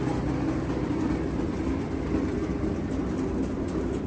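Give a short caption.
Tractor-drawn potato harvester working: a steady tractor engine hum under the running harvester.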